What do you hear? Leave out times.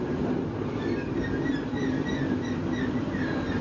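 A 20-ton railway brake van rolling slowly on the rails with a steady rumble.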